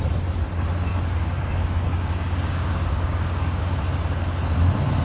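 Diesel semi-truck engine running steadily, a low rumble with no clear revving.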